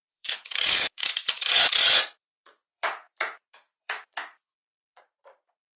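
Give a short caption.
Small magnetic balls clicking and snapping together as blocks and strands of them are set onto a build. Single sharp clicks.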